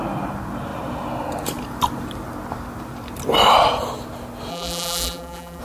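A person eating hot stew from a metal spoon, with soft chewing and breathing. There is a light spoon click about two seconds in, a loud short breath over the hot broth about three and a half seconds in, and a softer breathy hiss near five seconds.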